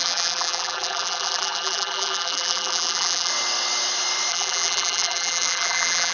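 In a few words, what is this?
miter saw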